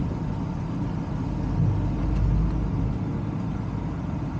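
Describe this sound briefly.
A car driving along a road, heard from outside the car: a steady low rumble of tyres, engine and wind.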